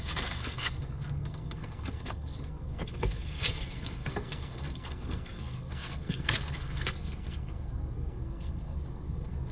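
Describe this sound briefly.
Close-up eating sounds: chewing and slurping chow mein noodles, with a plastic fork clicking and scraping in a foam takeout box, in short clusters over a steady low hum of the car's cabin.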